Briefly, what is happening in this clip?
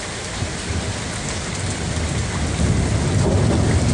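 Steady rain falling in a thunderstorm.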